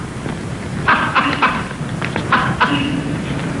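A man clicking his tongue, a quick series of sharp clucks in two short runs, one about a second in and one about two and a half seconds in.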